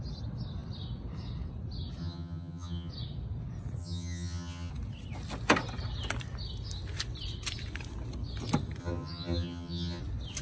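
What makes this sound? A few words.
bird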